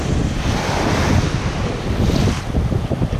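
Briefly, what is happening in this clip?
Sea surf breaking and washing up the sand.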